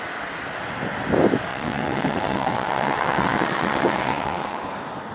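Wind buffeting the microphone by the sea, with a rushing noise that swells toward the middle and fades near the end, and a short thump about one and a half seconds in.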